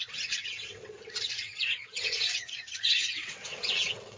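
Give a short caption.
Budgerigars chattering and chirping in short, irregular high-pitched bursts.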